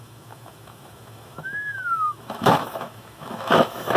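Packaging being handled: three sharp clicks or taps about two and a half to four seconds in, as the cardboard box of fruit snacks is put down and worked open. They are preceded by a faint, short tone that rises and then falls.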